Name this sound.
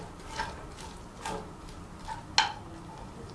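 clicks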